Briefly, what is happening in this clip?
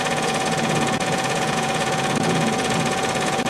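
Film projector running steadily: a continuous mechanical whir with a constant high hum.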